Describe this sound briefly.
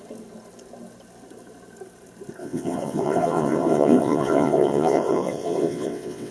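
Water bubbling and rushing, as heard underwater, in two swells.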